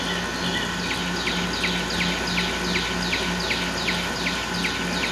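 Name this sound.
bird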